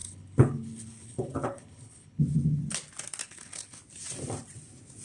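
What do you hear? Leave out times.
A tarot deck being shuffled by hand: irregular rustling and crackling of the cards, with sharp taps as the piles meet.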